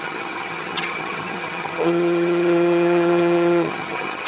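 A small electric motor whirring at one steady pitch for just under two seconds. It starts abruptly about two seconds in and cuts off abruptly, over a low steady hum, with a few light clicks.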